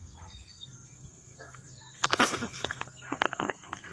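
A bleating animal call about halfway through, pulsing and breaking off, with a second pulsing stretch near the end, over near-silent outdoor background.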